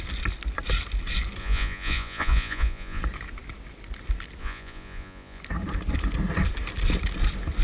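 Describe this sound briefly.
Footsteps crunching through snow, uneven, with clothing and gear rustling close to the microphone.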